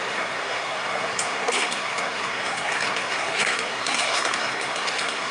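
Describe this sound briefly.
Kitchen handling sounds: a plastic zip-top bag crinkling as food is put in and worked, with small clinks of utensils and dishes over a steady low hum.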